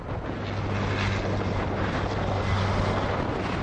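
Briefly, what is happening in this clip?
Wind buffeting the microphone over the low, steady drone of diesel locomotives, an ALCo RSD16 and an EMD GR12W, pulling a train away.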